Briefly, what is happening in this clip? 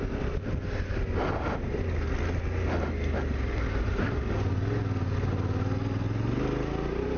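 Off-road motorcycle engine pulling uphill, its revs rising and falling again and again.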